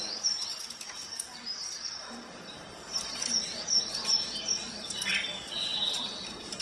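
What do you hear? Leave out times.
Birdsong from a cat-entertainment video played through an Amazon Echo Show's speaker.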